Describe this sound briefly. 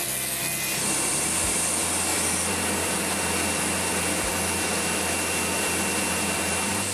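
Woodworking jointer running, with the rough hiss of oak boards being planed across its cutterhead over a steady high whine.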